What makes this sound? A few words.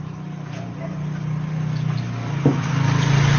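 motor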